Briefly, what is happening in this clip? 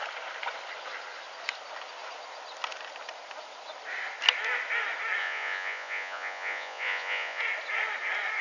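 A flock of ducks calling from the pond.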